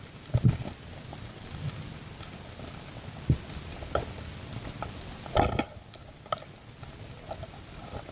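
Underwater sound on a night dive over a rocky seabed: a low steady hiss with a few scattered sharp clicks and knocks, the loudest about five and a half seconds in.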